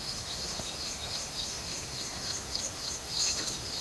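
A bird calling in a rapid series of short, high chirps, about three or four a second, over faint outdoor background noise, with a couple of brief hissy sounds near the end.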